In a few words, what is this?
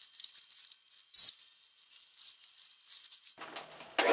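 blower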